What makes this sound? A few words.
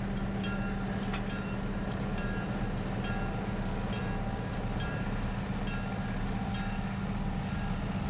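diesel locomotive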